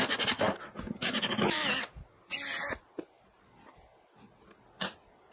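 Cordless driver running in short bursts, sinking screws through a pine cleat into a wooden panel, with clicks and knocks of wood and screws being handled in between.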